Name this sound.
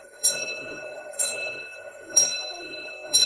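grandfather clock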